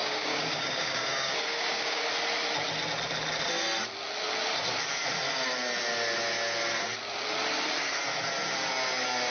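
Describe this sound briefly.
Angle grinder grinding a metal blade strip, its motor pitch sagging and recovering as the disc bites into the metal.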